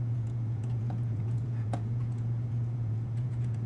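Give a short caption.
Steady low hum, with a few faint, sharp computer-mouse clicks scattered through it.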